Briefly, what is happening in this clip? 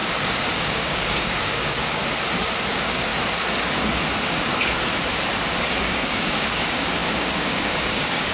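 Steady rain pouring down, with a few single drops ticking sharply close to the microphone.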